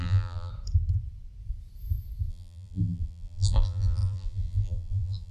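A handful of faint, scattered clicks from a computer keyboard and mouse as code is being edited.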